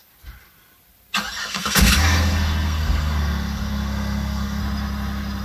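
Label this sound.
car engine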